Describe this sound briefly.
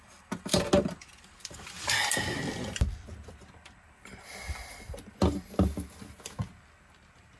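Handling noise from fitting a braided plastic water hose, a hose clamp and a hose fitting.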